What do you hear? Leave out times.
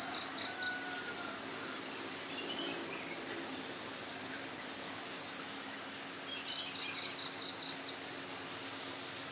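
Dense insect chorus: a steady, fast-pulsing high trill.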